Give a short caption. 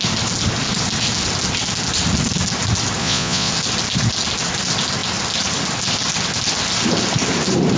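Heavy, steady rain with rolling thunder.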